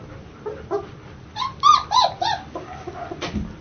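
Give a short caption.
26-day-old White Swiss Shepherd puppies squeaking.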